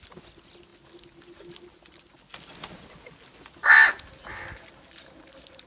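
House crow giving one loud caw about three and a half seconds in, followed by a softer call, over faint scattered ticks of crows pecking grain on concrete.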